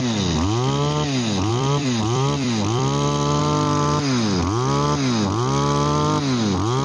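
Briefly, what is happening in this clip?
Small two-stroke engine of an Echo 21cc brush cutter revved again and again with the squeeze throttle on its handle. A few quick blips come first.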